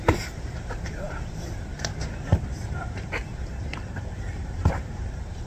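Boxing gloves landing punches: a few sharp, separate hits spread over several seconds, the strongest near the start and end, over a steady low rumble.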